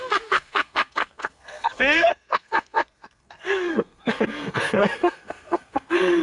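A person laughing in quick, short bursts, about seven a second, for the first few seconds, then more laughing and voice sounds from about halfway in.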